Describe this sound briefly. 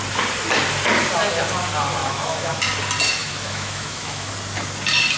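Large knife cutting and scraping through a bluefin tuna's head and collar: wet crackling and scraping with several short, sharp knocks, over a steady low hum.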